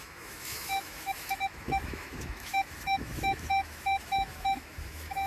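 Minelab Equinox metal detector beeping as its coil passes over a freshly dug hole. About fifteen short, identical mid-pitched tones come in uneven singles and pairs, signalling a metal target still in the hole.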